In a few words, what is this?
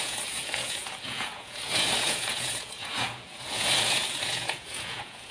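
gym chalk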